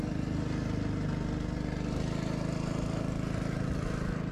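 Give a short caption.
Small boat motor running steadily.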